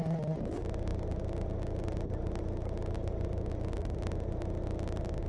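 Two Stihl MS880 two-stroke chainsaws running under load on a double-ended chainsaw mill, cutting lengthwise through a wide sycamore log; a loud, steady drone whose engine note shifts lower about half a second in, then holds.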